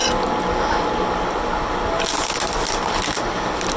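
Close-up eating sounds: a run of small sharp clicks and smacks starting about halfway through, over a low steady hum.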